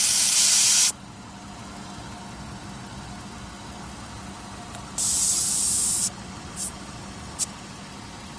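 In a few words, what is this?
air hiss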